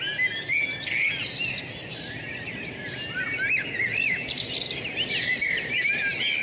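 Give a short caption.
A chorus of small birds chirping and twittering, many short rising and falling calls over a soft hiss.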